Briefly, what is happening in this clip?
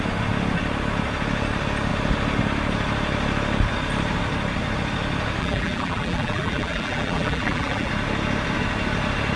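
Tractor engine running under load, driving a rear-mounted two-stage snowblower that is throwing snow. It is a steady drone that grows a little louder as the machine comes closer, with a few sharp knocks.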